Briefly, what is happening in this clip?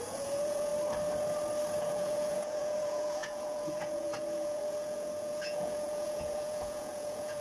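Canister vacuum cleaner switched on, its motor whine climbing quickly to a steady pitch and running with a hiss of airflow and a few small clicks from the hose and nozzle.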